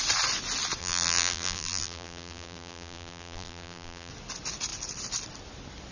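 Thin plastic dog-waste bag crinkling in a jeans pocket as it is pushed in and pawed at. It comes in two bursts: about two seconds at the start, then a shorter, quieter spell about four and a half seconds in.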